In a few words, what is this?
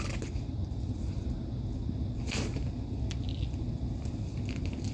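cat tunnel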